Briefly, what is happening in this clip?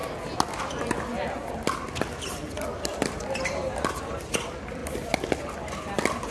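Pickleball paddles striking the hollow plastic ball during rallies.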